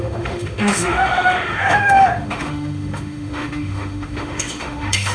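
A rooster crowing once, a call of about a second and a half starting about a second in, with a few light clinks of a fork on a plate.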